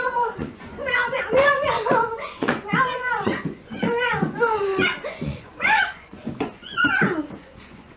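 Children's high-pitched voices, talking or vocalizing in short, sliding phrases throughout.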